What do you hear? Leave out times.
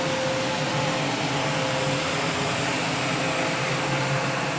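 A Newag E6ACTab electric locomotive standing with its cooling fans and auxiliary equipment running.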